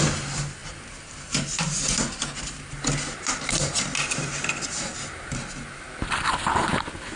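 Plastic clicks, knocks and rubbing as the face panel of a ceiling bathroom ventilation fan is pried off its clips and swung down open. The scraping is loudest about six and a half seconds in.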